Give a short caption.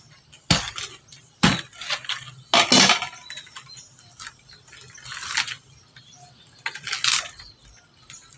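Dry coconut husk being pried and torn away from a sprouted coconut with a machete blade and by hand: irregular sharp cracks and knocks, with rough tearing of coir fibre between them.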